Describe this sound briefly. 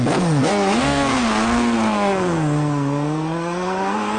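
Sport motorcycle engines at full throttle, accelerating hard through the gears: the pitch climbs steeply and drops back at each upshift, over and over.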